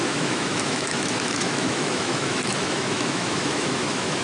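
Steady, even rushing of water from a stream, with a few faint clicks.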